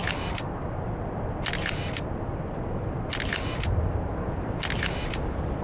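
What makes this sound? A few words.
clicking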